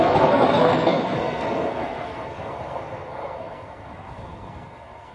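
BLS S-Bahn electric commuter train passing close by on the rails, then running away from the crossing. Its wheel and running noise is loud for about the first two seconds and then fades steadily as the train recedes.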